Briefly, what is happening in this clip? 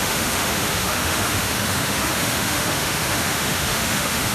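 Steady rush of water driving a small water turbine, a constant loud hiss with no change in level.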